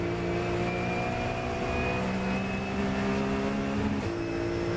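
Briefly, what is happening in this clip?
Porsche 997 GT3 Cup's flat-six engine heard from inside the cockpit at race pace.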